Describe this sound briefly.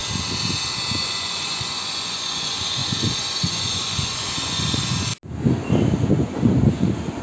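A small electric AC vacuum pump running steadily, a hum with fine high tones, under irregular low rumbling.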